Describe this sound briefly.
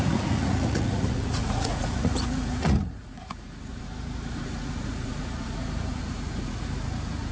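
Honda Accord Euro R's K20A 2.0-litre four-cylinder engine idling through a Mugen titanium exhaust.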